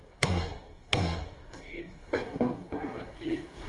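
Two sharp hammer blows on a heavy wooden post, about two-thirds of a second apart, knocking it into place under a beam.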